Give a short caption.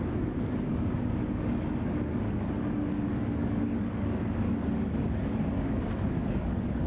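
City buses on a street.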